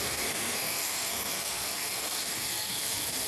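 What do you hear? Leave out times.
Handheld hair dryer blowing on short hair: a steady hissing rush of air.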